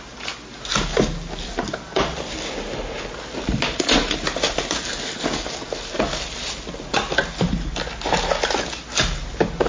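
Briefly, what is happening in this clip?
Plastic shrink-wrap being torn off a sealed box of trading cards and crumpled.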